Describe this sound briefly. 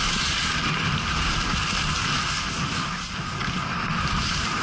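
Skis scraping and hissing over the snow during a downhill run.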